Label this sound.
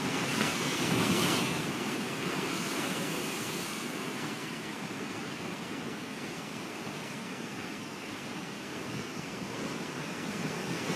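ocean surf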